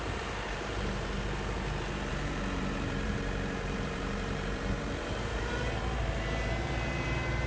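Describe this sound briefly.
CAT 906H compact wheel loader's diesel engine running as the machine drives.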